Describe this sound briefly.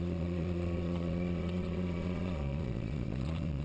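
Motorcycle engine heard from a handlebar-mounted camera while lapping a track: the revs climb through each gear and drop at the shifts and when slowing for corners.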